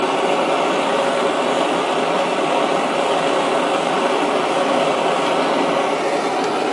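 Handheld gas blowtorch flame hissing steadily as it heats the boss of a small steel flywheel, softening the Loctite 638 that fixes it to its shaft so that it can be released. A single sharp click comes near the end.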